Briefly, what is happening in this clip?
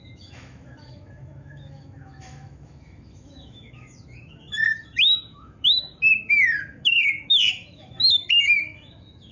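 Oriental magpie-robin (black-breasted kacer) singing: six bursts of rapid, loud whistled notes that slide up and down.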